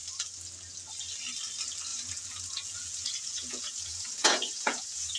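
Chopped garlic and sliced onion frying in hot oil in a non-stick wok, a steady sizzle. Near the end come a few short knocks and scrapes of a wooden spatula stirring them.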